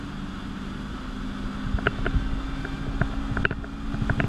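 Ski Nautique G23's ZR550 inboard engine accelerating the fully ballasted boat toward 23 mph, getting steadily louder, with wind over the open cockpit. From about two seconds in, a series of sharp slaps comes through over the engine.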